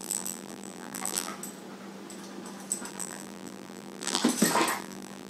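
Airedale Terrier making short play sounds as it mouths a kitten, in a few brief bursts, the loudest about four and a half seconds in.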